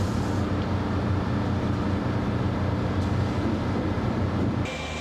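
Steady machinery drone of a concrete batching plant in operation, with a low hum. About four and a half seconds in it changes abruptly to a different steady plant hum with a thin high-pitched whine.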